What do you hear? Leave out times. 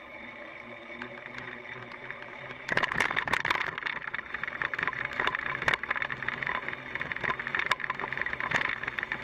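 Road traffic heard from a moving bicycle.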